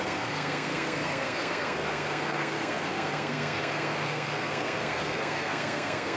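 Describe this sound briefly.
Steady rushing of an artificial waterfall pouring into an otter exhibit pool, with a low hum that comes and goes underneath.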